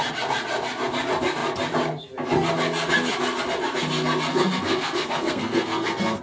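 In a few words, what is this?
hand tool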